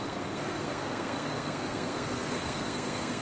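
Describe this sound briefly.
Corrugated pipe extrusion line machinery running steadily: a continuous even machine noise with a thin, steady high whine over it.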